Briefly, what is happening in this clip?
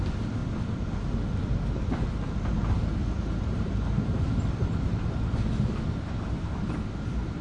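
Inside a city bus under way: steady engine and road rumble, with a faint steady whine and occasional short rattles and knocks from the body and fittings.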